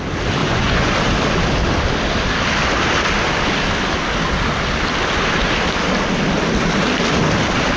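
Choppy sea waves washing against the rocks, a steady rushing with wind buffeting the microphone.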